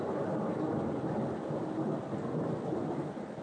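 Thunder rolling in a long, deep rumble that slowly dies down.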